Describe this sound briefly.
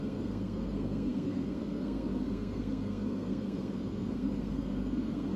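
Car heard from inside the cabin.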